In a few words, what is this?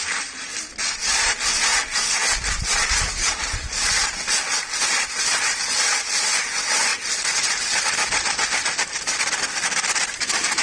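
scrubbing cloth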